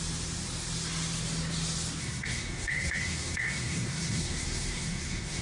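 African grey parrot making four quick, sharp clicks about halfway through, over a steady low hum and faint rustling.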